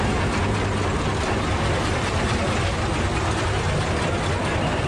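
Narrow-gauge toy train locomotive idling while standing: a steady low engine hum under an even hiss.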